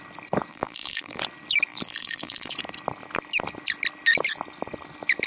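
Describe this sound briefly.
A socket ratchet and wrench loosening a rusty control-arm pivot bolt: irregular ratchet clicks, squeaks and the clink of steel tools on metal.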